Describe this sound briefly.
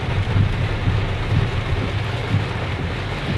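Heavy rain drumming on a car's roof and windscreen, heard from inside the cabin.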